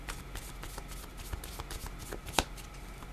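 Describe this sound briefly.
A deck of oracle cards being shuffled by hand.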